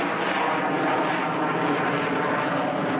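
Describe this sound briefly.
Fixed-wing aircraft flying past low and loud, its engine a steady multi-toned drone whose pitch falls slightly as it passes.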